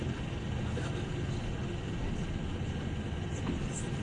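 Steady low rumble of a moving vehicle in city traffic, heard from inside it: engine and road noise.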